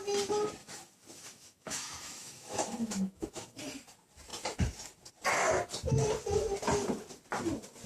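A girl coughing: once right at the start, and a harsher, louder cough about five and a half seconds in, with wheezy breathing and small knocks between.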